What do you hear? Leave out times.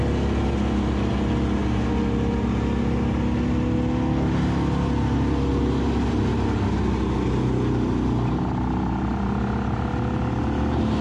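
Mini excavator's diesel engine running steadily, with pitch shifting slightly as the hydraulics work the boom, and a wood chipper's engine running alongside.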